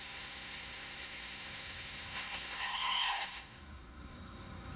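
Compressed air hissing out of the central tire inflation fitting at the wheel hub of an M923A2 5-ton 6x6 truck. A brief wavering whistle rises over the hiss near the end and drops in pitch, then the hiss cuts off suddenly about three and a half seconds in.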